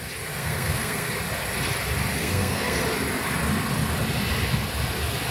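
Outdoor ambience: an uneven low rumble with a steady hiss above it.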